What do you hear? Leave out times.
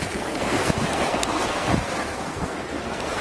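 Wind buffeting the microphone over river water lapping on a rocky shore.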